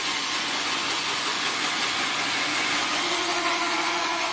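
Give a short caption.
Band sawmill running steadily while sawing a teak log, a loud even machine noise with a low hum underneath.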